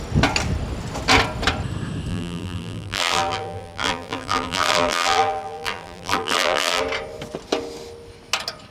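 Irregular clicks and metallic clanks from tools and metal ground-mount rails while the mount is being bolted to a concrete block with concrete anchors. The louder hits ring briefly.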